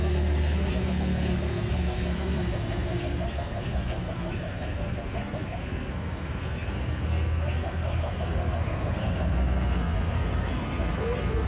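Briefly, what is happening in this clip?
Dusk outdoor ambience.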